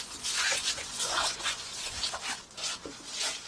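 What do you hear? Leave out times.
Gloved hands mashing and mixing homemade doenjang (fermented soybean paste) in a stainless steel pot: irregular wet squelching with the crinkle of plastic gloves.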